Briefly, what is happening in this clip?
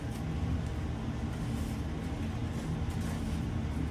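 Deep-fried chicken wings hissing in hot oil as they are lifted out of the wok.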